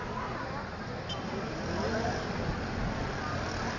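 Steady street traffic noise with the chatter of a large crowd mixed in.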